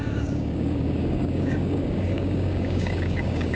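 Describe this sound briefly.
BMW R1100GS boxer-twin engine running at a steady cruise, with wind rushing over the motorcycle-mounted microphone.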